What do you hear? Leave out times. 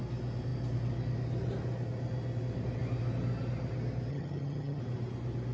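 Steady low mechanical hum from a glass-front touchscreen drink vending machine.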